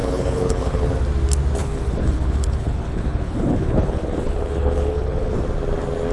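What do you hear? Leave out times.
Wind buffeting the microphone while moving along a road, over the rush of passing car traffic.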